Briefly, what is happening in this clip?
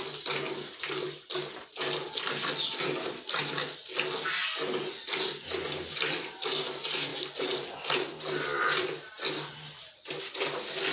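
Desi cow being milked by hand into a pail.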